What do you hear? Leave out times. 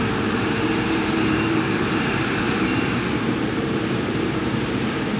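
Claas Lexion 560 combine harvester running under load while harvesting barley: a steady engine drone mixed with the whirr of the threshing machinery.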